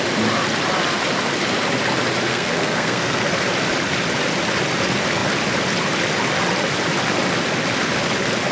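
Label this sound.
stream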